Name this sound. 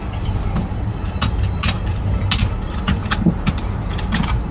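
fishing reel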